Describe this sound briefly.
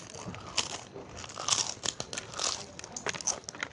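Crispy fried sheets being bitten and chewed close to the microphone.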